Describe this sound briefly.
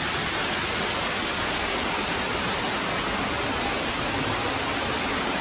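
A small waterfall pouring and splashing over boulders makes a steady rushing of water.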